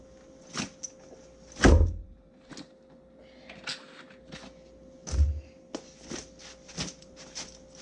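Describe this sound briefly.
Cardboard retail box and paper packaging handled by hand: scattered taps and rustles.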